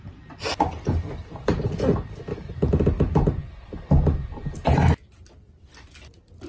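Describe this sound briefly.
Irregular knocks, clicks and rustles of hands working a brass SharkBite fitting and PEX tubing.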